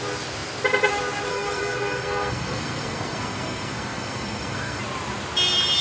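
Passing cars honking their horns over steady traffic noise: one horn sounds about a second in and is held for about a second and a half, and a second horn starts near the end.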